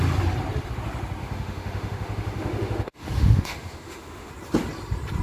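Small motorcycle engine running steadily at low revs, a low even pulsing rumble. It cuts off abruptly about three seconds in, leaving a quieter stretch with a couple of faint clicks.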